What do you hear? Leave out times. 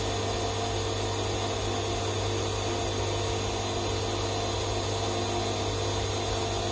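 Bosch Classixx 6 front-loading washing machine running its wash, the drum turning a sudsy load, with a steady hum.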